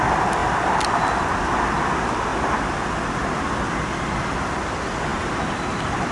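Steady hum of road traffic, easing slightly about two and a half seconds in, with a single short click about half a second in.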